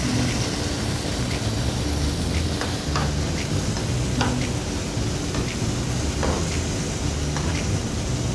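Lamb, peppers and beef stock simmering and sizzling in a pot as they are stirred, a spoon clicking lightly against the pot now and then, over a steady low hum.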